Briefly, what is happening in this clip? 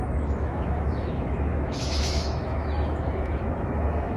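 Birds chirping and calling, with many short high chirps and a few harsher calls, over a steady low wind rumble on the microphone.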